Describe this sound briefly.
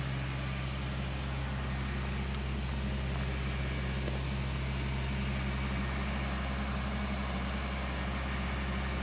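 A work truck's engine idling, a steady low hum that does not change.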